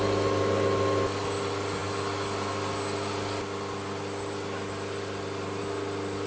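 Powered man lift's motor running with a steady hum as the basket is moved, stepping down in level about a second in and again about three seconds in.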